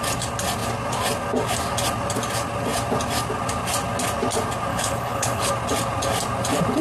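Small knife peeling the skin off a sweet potato by hand: quick, irregular scraping strokes, several a second.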